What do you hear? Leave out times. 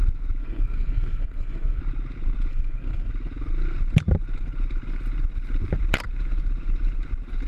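Off-road motorcycle engine running steadily while riding a rough, stony dirt track, with clatter and scraping from the bike over the rocks. A few sharp knocks stand out, about four across the stretch.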